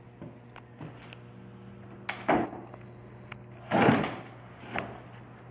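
Wooden wall-bed frame being lifted and tipped up on end, its wood knocking and thumping several times, loudest about four seconds in. A steady low hum runs underneath.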